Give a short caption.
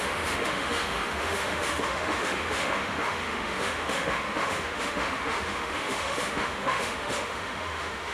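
Freight train of coal wagons rolling past close by, a steady rumble with the wheels clicking over the rail joints.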